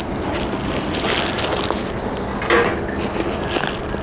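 Plastic packing film crinkling and rustling as the wrapped lid of a clay tandoor is handled, with a few sharper crackles.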